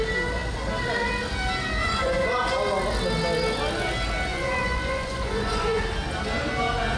Uilebomen, Den Haag, Nederland - Turfmarkt
Pedestrians, cyclists and a violist at the Turfmarkt; a passageway between the Central Station and the city centre.
Binaural recording